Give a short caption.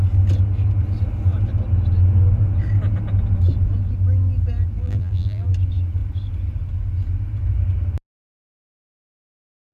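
Low, steady road and engine drone heard inside the cabin of a moving Ford F-150 as it is driven, with quiet conversation over it.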